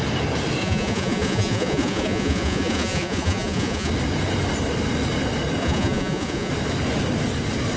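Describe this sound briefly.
Grain train's hopper wagons rolling steadily past at close range, wheels clacking over the rails, with a faint high wheel squeal over the steady rumble.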